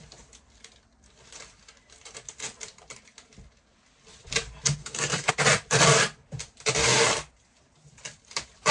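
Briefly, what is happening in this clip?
Brown packing tape being torn off the roll in repeated loud rips and pressed and rubbed down onto a cardboard box, with short pauses between strips.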